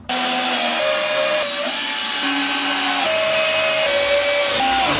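Cordless drill/driver running, driving screws through wooden blocks into a plywood table top, its motor pitch stepping up and down several times as the trigger is worked. It starts just after the beginning and stops shortly before the end.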